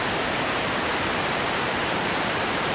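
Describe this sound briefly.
Steady rush of airflow over a camera mounted outside on the wing of a light aircraft in flight.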